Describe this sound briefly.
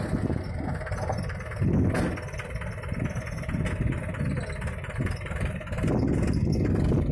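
Mahindra 475 DI tractor's diesel engine running.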